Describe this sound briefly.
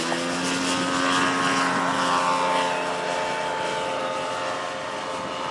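Propeller-driven radio-controlled scale model of the Strega Mustang air racer taking off.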